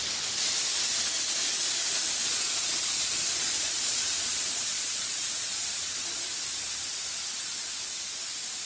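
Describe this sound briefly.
Compressed air hissing out of a blow gun fitted to the charged tank of a two-head, belt-driven air compressor, released at about 9 bar.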